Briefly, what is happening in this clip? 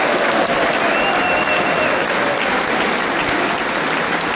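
A large audience giving a standing ovation: many hands clapping steadily at once.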